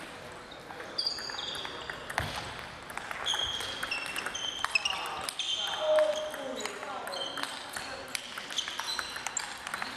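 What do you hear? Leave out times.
Table tennis rallies in a large hall: the celluloid ball clicks repeatedly on the table and the bats, with many short high-pitched squeaks and the echo of the hall around them.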